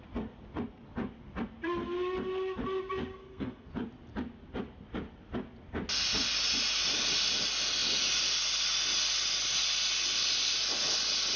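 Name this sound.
steam locomotive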